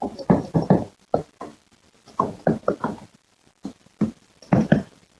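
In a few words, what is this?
stylus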